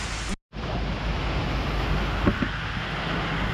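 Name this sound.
rain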